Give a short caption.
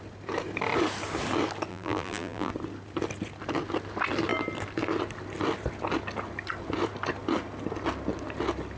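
Close-miked chewing and crunching of raw vegetables: many short crisp crunches as the mouthful is chewed.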